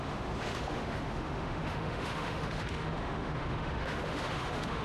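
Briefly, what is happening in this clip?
Strong wind buffeting the microphone.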